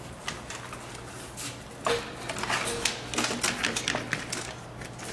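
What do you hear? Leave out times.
A new suspension bellows being worked onto a Grammer MSG65 seat and the seat being handled: scattered clicks and knocks.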